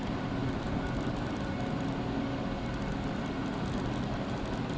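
Steady background noise with a low hum, the room tone of an open microphone between spoken instructions.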